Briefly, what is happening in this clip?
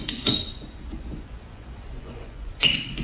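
Metal lever cap of a block plane clinking against the blade and plane body as it is set back in place and seated.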